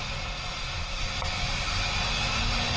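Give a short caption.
Sport motorcycle engine running under way.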